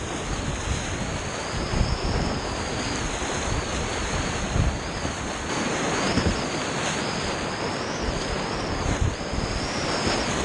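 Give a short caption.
River rapids rushing loudly as a kayak runs through whitewater, with splashing from the bow and paddle.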